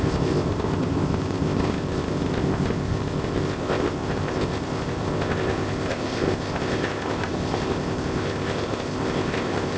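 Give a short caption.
Tracked armoured infantry vehicle driving at steady speed, heard from on top of its hull: loud, continuous engine and running-gear noise with a low drone that swells and eases slightly.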